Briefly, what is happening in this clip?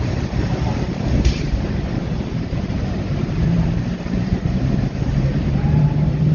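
Vehicle and road noise from driving through city traffic: a steady low rumble.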